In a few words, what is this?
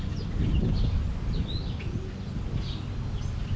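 songbird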